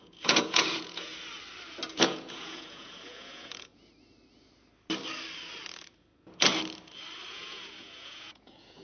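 Cordless power driver with a 10 mm socket spinning bolts: three runs of a high motor whine, the first about three and a half seconds long, a short one about four and a half seconds in, then another of about two seconds, each opening with a sharp clack as the socket engages.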